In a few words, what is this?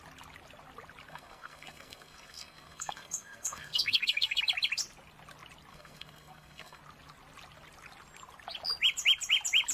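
nightingale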